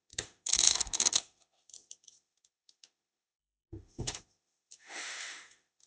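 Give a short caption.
Adhesive vinyl being trimmed and peeled by hand: scattered short crackles and tearing sounds with quiet gaps between.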